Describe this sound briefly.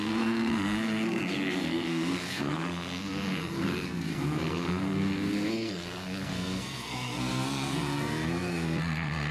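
Several motocross dirt bike engines revving and running over one another. Their pitch rises and falls again and again as the bikes accelerate and back off.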